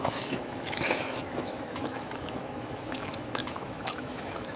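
Close-miked biting and chewing of crispy battered, deep-fried banana-blossom strips: irregular crunches and wet mouth clicks, the loudest about a second in.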